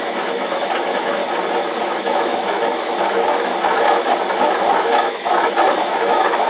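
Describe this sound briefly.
Drill press driven by an automatic washing-machine motor at low speed, a 16 mm twist drill cutting into steel plate: steady motor whine under the grinding, crackling cut of the bit as the steel chips curl off. The motor is labouring under the load at these low revs but holding its speed.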